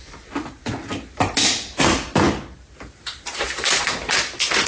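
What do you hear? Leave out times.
Irregular clicks, taps and knocks of plastic kids' ride-on car parts being handled and fitted together.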